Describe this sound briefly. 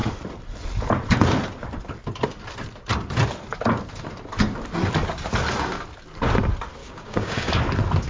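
Corrugated sheet-metal roofing being lifted, bent back and dragged across other sheets: irregular metallic rattles, scrapes and thumps.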